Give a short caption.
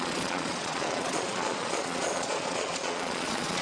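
Horizontal flow-wrap packaging machine running steadily: a dense mechanical clatter from its drives and conveyor.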